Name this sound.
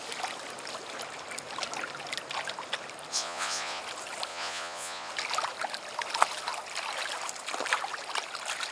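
water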